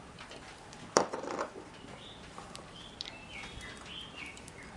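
Kitchen utensils and containers being handled: one sharp clink a little over a second in, followed by a brief clatter, with birds chirping in the background.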